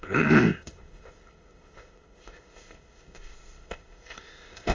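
Handling of trading-card boxes and packs on a table: faint clicks and rustles, with a sharp knock near the end.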